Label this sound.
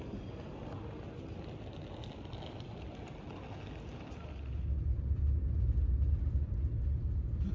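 train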